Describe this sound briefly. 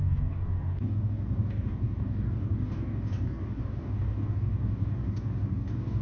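Steady low rumble of a Deutsche Bahn passenger train, heard from inside the carriage as it runs, with a few faint clicks.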